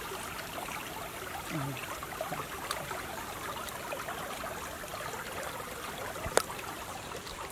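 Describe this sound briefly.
Shallow stream water running steadily, with scattered small ticks and rustles.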